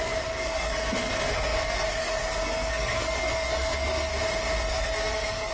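τiD Roll iD300 direct-drive servo motor turning a large steel roller: a steady mechanical hum with a constant mid-pitched whine over a low rumble.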